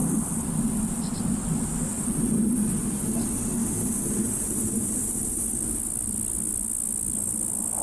Lamkowo, Łąka - Summer meadow near Lamkowo
Grass, wind, crickets, plane.